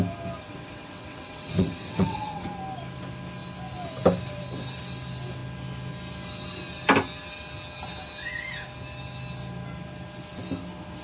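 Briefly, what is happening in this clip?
Pieces of scrap maulawin wood knocked against and set onto a wooden plant stand as shelves are fitted: about six sharp wooden knocks.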